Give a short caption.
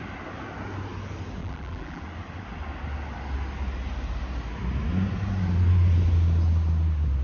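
Road traffic on a city boulevard: a steady hum of passing cars.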